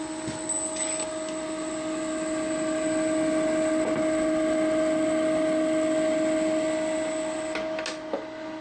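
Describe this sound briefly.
Aristo-Craft E8/E9 large-scale model diesel locomotives running on track.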